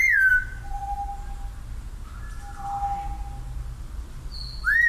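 Two loud whistles about five seconds apart, each sweeping quickly up and then dropping to a short held note. Softer, lower steady whistled notes come between them.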